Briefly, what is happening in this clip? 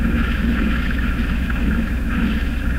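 Hanse 355 sailing yacht's inboard diesel engine running steadily while the boat motors along with its sails down, heard as a constant low hum.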